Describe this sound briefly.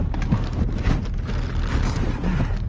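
Rubbish being rummaged through by gloved hands inside a dumpster: cardboard, plastic bags and bottles crackling and rustling, with many small knocks, over a steady low hum.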